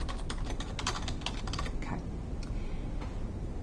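Computer keyboard keys clicking as a word is typed: a quick run of keystrokes that stops about halfway through.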